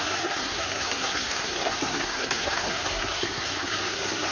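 Steady running, trickling water.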